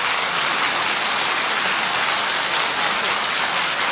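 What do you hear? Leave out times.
Sustained applause from a large crowd of members of parliament clapping, steady and unbroken, with no pauses.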